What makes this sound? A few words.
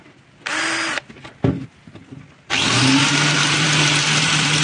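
angle grinder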